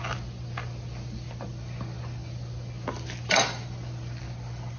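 A large kitchen knife cutting through a crispy chicken burger on a bamboo cutting board, with faint taps and scrapes, then one sharp clack about three and a half seconds in as the metal knife is set down. A low steady hum runs underneath.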